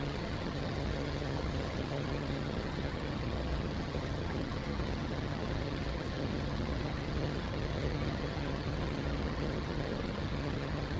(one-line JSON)
{"title": "Wanli Dist., New Taipei City - Drainage channel", "date": "2012-06-25 17:53:00", "description": "Drainage channels of the nuclear power plant, Sony PCM D50 + Soundman OKM II", "latitude": "25.21", "longitude": "121.66", "altitude": "20", "timezone": "Asia/Taipei"}